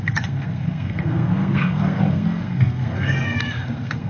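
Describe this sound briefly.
Light plastic clicks and taps from a cracked phone-charger casing being handled and pried open.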